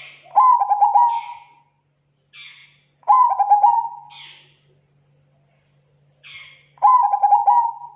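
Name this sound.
dove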